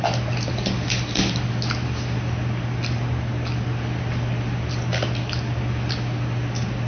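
A person chewing peanuts with the mouth closed: irregular small crunches and clicks, the sharpest about a second in, over a steady low hum.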